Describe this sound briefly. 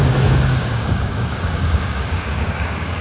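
Vehicles driving one after another through a deep flooded ford, water splashing and surging off their wheels and bodywork.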